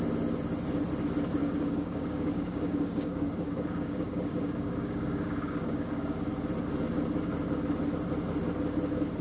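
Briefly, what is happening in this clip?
LG front-load washing machine running with a loud, steady mechanical drone, a constant low hum that holds its pitch.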